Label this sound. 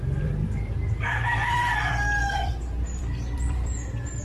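rooster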